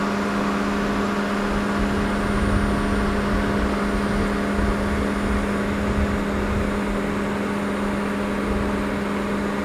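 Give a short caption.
A steady outdoor hum with a constant low tone and a hiss.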